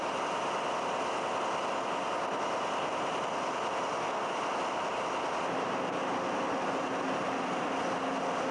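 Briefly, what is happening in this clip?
Loud, steady machinery noise of a warship's engine room, with several engines running together as a constant hum and roar.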